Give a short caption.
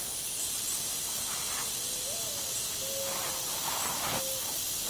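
A steady, high-pitched chorus of insects in the woods, in several even bands.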